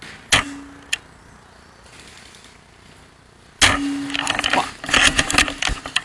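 Two shots from an SSG24 spring bolt-action airsoft sniper rifle, each a sharp crack with a brief low ringing tail; after the second, a quick run of sharp mechanical clicks, then rustling handling noise.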